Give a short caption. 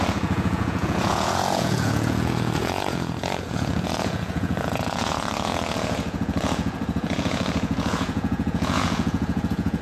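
Small dirt bike engine running as it is ridden, with the pitch rising and falling as the throttle is opened and closed several times.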